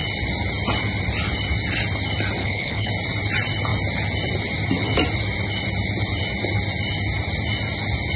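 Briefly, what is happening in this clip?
Steady, high-pitched chorus of insects, with a few faint clicks of spoon and fingers at the meal.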